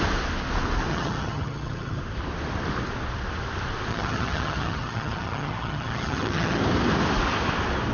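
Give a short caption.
Small ocean waves breaking and washing up a sandy beach, with wind rumbling on the microphone.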